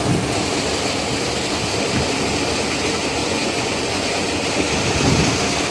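Steady rush of water pouring over a concrete ledge and splashing into the channel below.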